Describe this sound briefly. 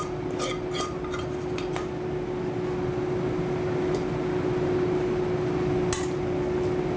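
A metal serving spoon clinks against a metal sauté pan and a porcelain plate as sauce is spooned onto ravioli.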